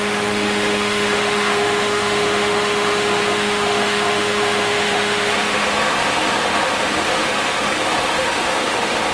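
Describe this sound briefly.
Airboat's engine and air propeller running steadily at cruising speed, loud and even in pitch, over a broad rushing hiss.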